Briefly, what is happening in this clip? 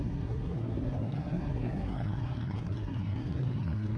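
Busy road traffic: cars and motorcycles running close by, a steady, dense engine rumble.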